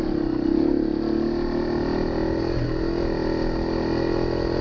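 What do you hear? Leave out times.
Small Yamaha dual-sport motorcycle's single-cylinder four-stroke engine running at low trail speed, its pitch wavering with the throttle.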